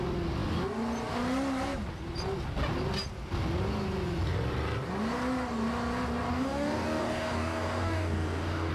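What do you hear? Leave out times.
Ultra4 off-road race buggy's engine heard from inside the cockpit at racing speed, revving up and falling back again and again as the throttle is worked. Occasional knocks come through the chassis.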